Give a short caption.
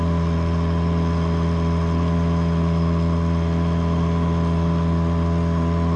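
Yamaha 5 hp outboard motor running steadily at full throttle, a loud, even drone whose pitch does not change.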